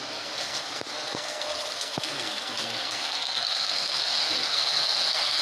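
O-gauge model train running on three-rail track: a steady hiss of wheels on rail that grows louder from about halfway through as the train comes closer, with a few sharp clicks about one and two seconds in.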